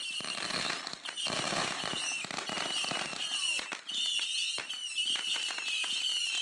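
Ground fountain firework spraying sparks with a hissing rush that is strongest in the first three seconds, over steady crackling and sharp pops.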